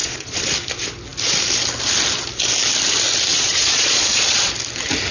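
Packaging crinkling and rustling as items are dug out of a delivery box, louder through the middle of the stretch.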